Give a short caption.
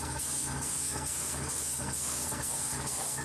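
Paint spray gun spraying grey primer onto a power drill's aluminium housing.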